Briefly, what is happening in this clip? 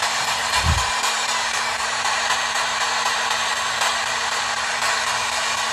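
P-SB7 spirit box sweeping radio channels in reverse, giving a steady hiss of static over a faint steady hum.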